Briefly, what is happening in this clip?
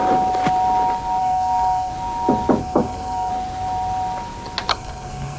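Two-tone ding-dong doorbell chime ringing out.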